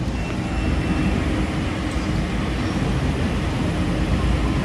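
Evaporator fans of a supermarket frozen food case running with a steady low whir and rush of air. The case has just been switched into defrost, when these fans are meant to shut off.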